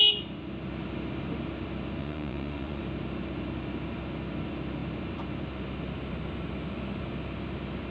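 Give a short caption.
Komatsu PC160LC-8 hydraulic excavator's diesel engine running steadily, heard from the cab.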